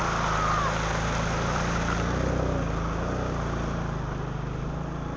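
Arctic Cat 300 four-wheeler's engine running steadily as the quad is ridden along.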